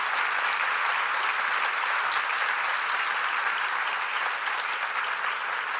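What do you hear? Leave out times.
A large audience applauding steadily: many hands clapping at once.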